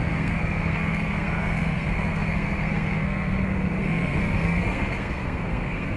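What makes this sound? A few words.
wind and truck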